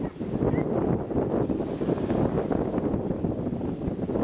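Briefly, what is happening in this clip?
Wind buffeting the microphone in gusts, with small waves breaking on a sandy shore underneath.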